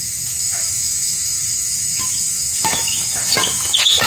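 Badminton rally: sharp racket strikes on the shuttlecock and sneakers squeaking on the court, starting about three seconds in and loudest about a second later, over a steady high-pitched background hiss.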